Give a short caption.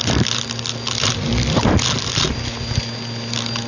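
Bissell vacuum running with a steady hum and a faint high whine while debris crunches and crackles through it.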